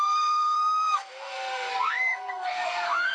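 Riders screaming together on a swinging Viking-ship amusement ride: several overlapping high screams, one held for over a second, then short rising shrieks near the end.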